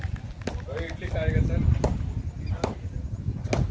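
Distant voices of cricket players calling on the field, with several sharp clicks and a steady low rumble.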